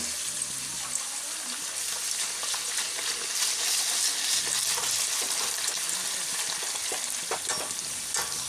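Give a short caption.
Fuchka puris deep-frying in hot oil in a steel kadai, sizzling steadily while a wire-mesh strainer presses them so they puff up round. A few sharp clicks stand out from the sizzle.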